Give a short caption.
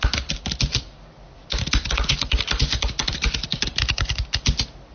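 Computer keyboard typing.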